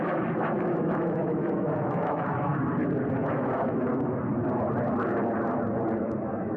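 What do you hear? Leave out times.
Aermacchi MB-339 jet trainer's Rolls-Royce Viper turbojet passing overhead.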